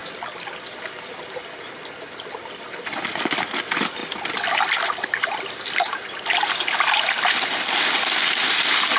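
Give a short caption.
Hands splashing and sloshing in shallow, muddy stream water while groping for fish by hand. It starts with a few separate splashes, settles into a quieter trickling stretch.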